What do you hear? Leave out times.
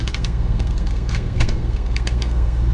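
Steady low hum of the catamaran's engine heard from inside the cabin.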